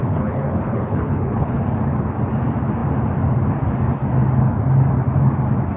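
Steady low rumbling noise, a little louder about five seconds in.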